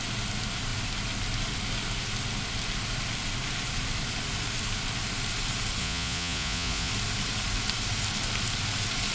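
Chopped onions sizzling in hot butter in a frying pan on a hob: a steady hiss with a few small crackles, over a low steady hum.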